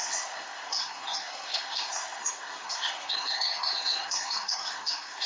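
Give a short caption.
Young male sunbird (kolibri ninja) singing: a nearly continuous run of quick, high, thin chirps and short twittering phrases with brief pauses between bursts.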